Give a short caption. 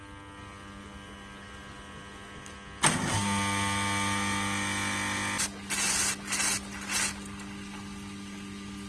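An electric water pump switched on at its switch box.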